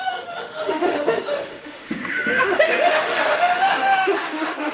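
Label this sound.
crowd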